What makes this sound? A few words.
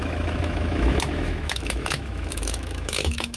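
car crushing toys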